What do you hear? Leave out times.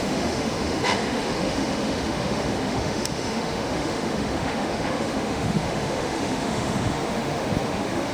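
Steady city traffic noise.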